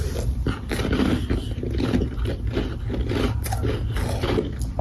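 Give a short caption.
A person biting and chewing crunchy, powdery ice chunks: a continuous run of dense, irregular crunches.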